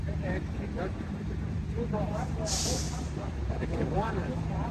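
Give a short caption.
Steady low drone of slow-moving vehicle engines as flower-covered parade floats roll past.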